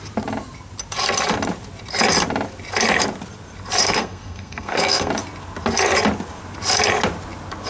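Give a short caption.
1965 Harley-Davidson FL four-speed transmission turned over by hand at the mainshaft, its gearset clicking and rattling.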